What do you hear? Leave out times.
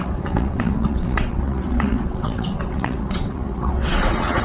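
A person chewing and eating a mouthful of beef steak close to the microphone, with wet mouth clicks and sharp ticks scattered throughout.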